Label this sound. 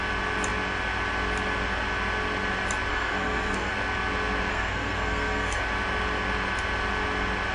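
computer mouse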